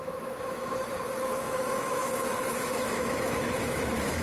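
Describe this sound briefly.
Freight train with diesel locomotives rounding a curve.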